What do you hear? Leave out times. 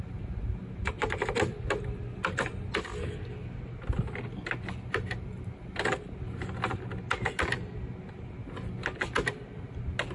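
Keys typed on the Osborne 1 computer's keyboard in short clusters of a few keystrokes.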